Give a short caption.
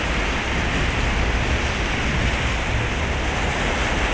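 Heavy typhoon rain pouring down as a loud, steady rushing hiss, with wind rumbling on the microphone.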